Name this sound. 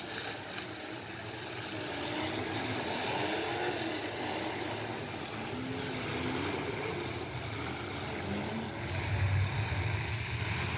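car engine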